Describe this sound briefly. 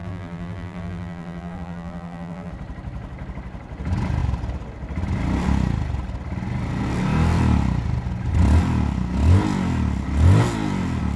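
Honda Monkey 125's 125 cc air-cooled single-cylinder four-stroke engine idling steadily through its stock exhaust.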